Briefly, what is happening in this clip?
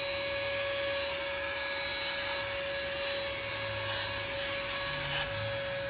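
Farasla cordless handheld car vacuum running steadily with a high whine, its crevice nozzle rubbing and scraping over a rubber floor mat and a seat.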